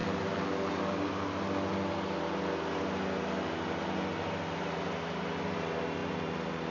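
Ventrac 4500Z compact tractor's gasoline Kubota engine running steadily under load while it drives an 8-foot front mower deck through grass.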